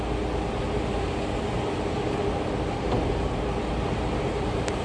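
Hurricane wind and driving rain: a steady, heavy rush of noise with no letting up. A single click near the end.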